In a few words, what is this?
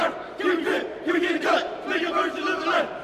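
chanting group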